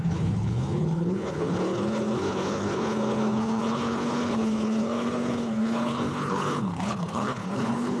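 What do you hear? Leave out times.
Mega mud truck engines revving hard at high rpm. The pitch repeatedly climbs and falls as the trucks accelerate through the mud, with a few brief sudden breaks in the sound.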